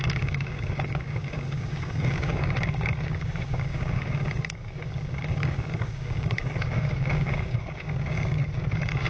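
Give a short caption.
Water rushing and splashing along the hulls of a Prindle 16 catamaran under sail, over a steady low rumble of wind on the camera's microphone.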